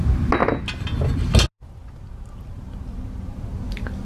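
Two sharp metallic clinks about a second apart, the second the louder, as the small worn steel pivot pin just driven out of the chair's tilt mechanism is tossed away; the sound cuts off suddenly right after the second.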